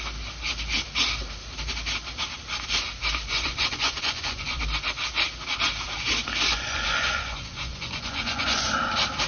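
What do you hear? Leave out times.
Graphite pencil sketching on paper: faint, short scratching strokes coming irregularly, one after another.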